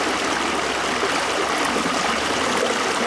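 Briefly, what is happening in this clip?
Steady rushing of a shallow river running over rock ledges.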